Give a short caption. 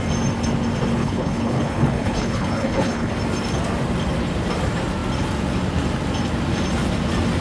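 Passenger train running along the track, heard from an open carriage window: a steady rumble of wheels on rails with a steady hum.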